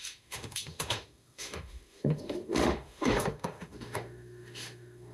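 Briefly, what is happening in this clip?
Several loud thumps and knocks of handling.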